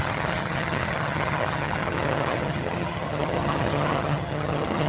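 Small narrow-gauge diesel locomotive's engine running with a steady low drone as it hauls passenger carriages past, with rolling wheel noise.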